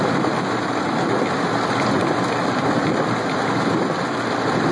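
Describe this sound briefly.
Heavy monsoon rain pounding on a car's roof and windshield, heard from inside the car: a loud, dense, steady rush that keeps swelling and easing.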